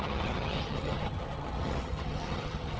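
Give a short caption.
Jet engines of a Boeing 767 airliner running during pushback: a steady loud rush.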